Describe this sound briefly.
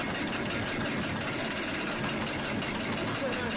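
Ninja suspended roller coaster car running along its track: a loud, steady rumble of track and wind noise on the camcorder microphone.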